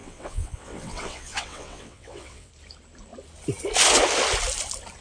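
Water splashing and streaming for about a second and a half near the end, as a cast net is worked in shallow water; before that, only faint small ticks and rustles.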